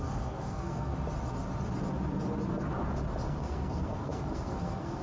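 Marker pen writing on a whiteboard: a faint run of short scratchy strokes as letters are formed.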